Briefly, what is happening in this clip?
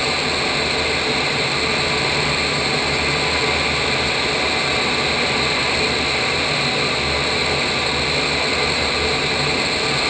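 Steady, loud rush of air from an indoor vertical wind tunnel running at flying speed, heard inside the flight chamber, with a steady hum under it.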